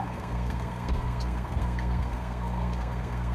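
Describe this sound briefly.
Aquarium filter running: water trickling and dripping steadily over a low electrical hum.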